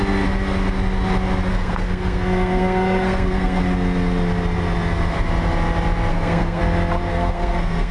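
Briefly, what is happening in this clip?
Stock 1ZZ-FE 1.8-litre four-cylinder engine of a 2000 Toyota MR2 Spyder heard from inside the cabin under hard track driving.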